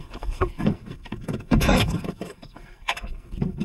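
Irregular knocks, clicks and rustles of hands and tools working on the bare panelling of a van's cargo area, with a louder scraping clatter about two seconds in and a sharp knock about three seconds in.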